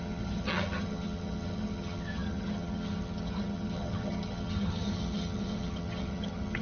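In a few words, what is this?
mains hum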